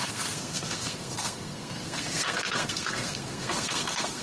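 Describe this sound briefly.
Paper cards being handled: soft rustles and slides of paper in several short bursts.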